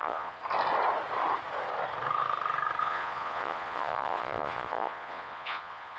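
City street traffic heard from a slow-moving motorcycle: engines running and traffic noise rising and falling, with a brief steady high tone near the middle.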